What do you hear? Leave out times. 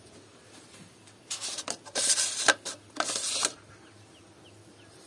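Plastic jar lid being handled.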